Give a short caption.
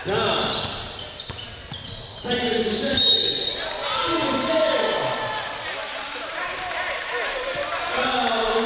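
Basketball bouncing on a hardwood gym floor during a game, with players' and spectators' voices echoing around the hall.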